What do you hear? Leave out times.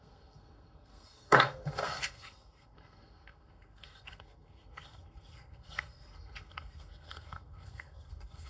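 Close handling of small plastic parts.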